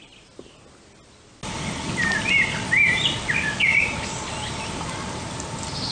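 Wild songbirds singing: after near silence, outdoor background noise comes in abruptly about one and a half seconds in, with several short warbling phrases followed by a rapid trill of repeated high notes near the end.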